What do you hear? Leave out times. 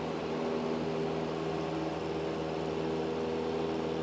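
Single-engine light airplane's piston engine and propeller running steadily, heard from inside the cockpit.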